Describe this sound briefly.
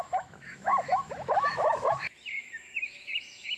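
A plains zebra calling: a quick run of pitched, yelping barks over a rough, breathy rasp.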